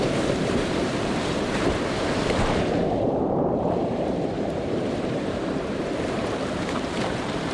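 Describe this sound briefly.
Class IV whitewater rapids rushing and splashing loudly around a kayak, heard through the kayaker's head-mounted GoPro microphone.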